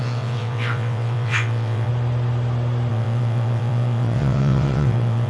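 Fujidenzo top-load washing machine running with a steady electric motor hum, with two faint short hisses about one and one and a half seconds in.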